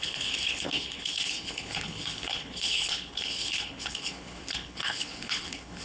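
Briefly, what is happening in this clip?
Paper backing being peeled off transfer tape carrying a vinyl decal: an irregular crackling rustle with many small sharp clicks.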